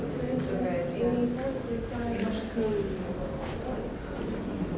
Rijeka, Croatia, Night Of Museums - Sveučilišna knjižnica Glagoljica u glazbi
Nights Of Museums 2017